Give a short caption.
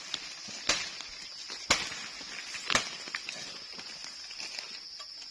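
Rattan cane being pulled down through the forest canopy: irregular sharp cracks and snaps of stems and branches with rustling leaves, a dozen or more over the stretch, some louder than others. A steady high-pitched hum runs underneath.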